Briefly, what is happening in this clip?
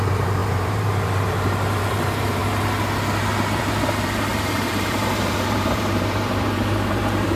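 Heavy diesel engine of earthmoving machinery running steadily.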